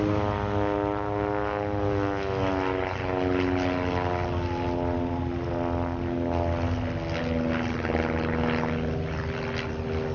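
Zlin Z-126 Trener light aircraft, its four-cylinder Walter Minor engine and propeller running loud during an aerobatic display, the engine note sliding down and back up several times as the aircraft manoeuvres.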